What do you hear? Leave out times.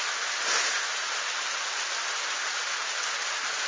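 Heavy rain falling steadily on awnings and the wet street, an even hiss.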